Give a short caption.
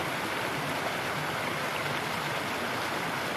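Running water of a shallow rocky stream: a steady, even rush with no breaks.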